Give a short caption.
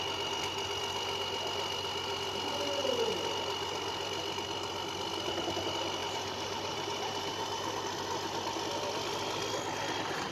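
Diesel tractor engine running steadily, with a high whistle over its hum.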